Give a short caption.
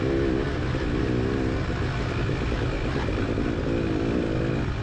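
Off-road motorcycle engines running and revving up and down throughout, several at once at different pitches.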